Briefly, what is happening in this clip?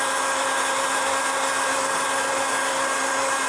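Handheld electric heat gun running steadily, its fan blowing hot air with a steady hum over a rush of air, used to dry paper freshly coated with cyanotype sensitizer.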